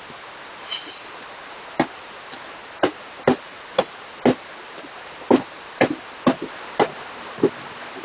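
Footsteps climbing concrete stairs: about ten sharp steps, roughly two a second, starting about one and a half seconds in, against near silence.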